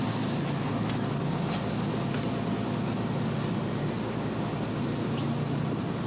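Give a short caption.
Boat engine droning steadily while the boat is under way, mixed with rushing water from the wake, with a few sharp clicks scattered through.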